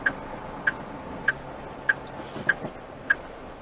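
Truck cab's indicator flasher clicking steadily, one short high tick about every 0.6 seconds, over the low steady hum of the running truck.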